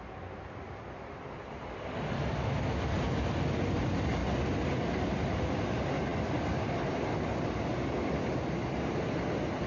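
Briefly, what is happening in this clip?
Electric commuter trains passing through a station: a red Keikyu train goes by close.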